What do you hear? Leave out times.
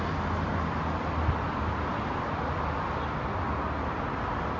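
Steady low hum and hiss of outdoor background noise, with no distinct events.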